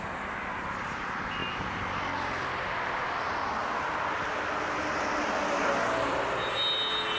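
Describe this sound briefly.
Steady road noise of a vehicle travelling at highway speed, tyre and wind rush heard from the vehicle itself.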